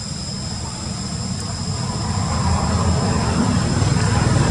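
A low rumble that grows louder through the second half, over two steady high-pitched whines.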